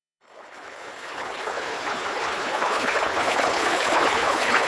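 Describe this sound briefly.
Steady rushing of flowing water, like a stream.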